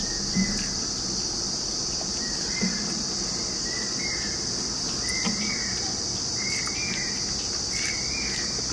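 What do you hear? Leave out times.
Steady high-pitched insect chorus, with faint clicks and soft low thumps of eating by hand.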